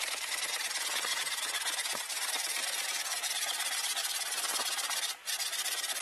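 Small hand saw cutting through a dead fallen branch in quick, steady back-and-forth strokes, the teeth rasping on the wood, with a brief pause about two-thirds of the way through.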